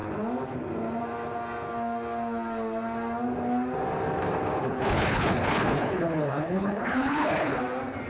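Rotary-engined drag car revving hard and holding high revs. About halfway through comes a loud rush of tyre noise, and then the revs dip and climb again.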